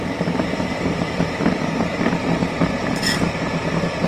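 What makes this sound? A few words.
table saw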